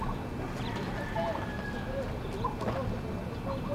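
Outdoor ambience: scattered short bird calls over a steady low background rumble.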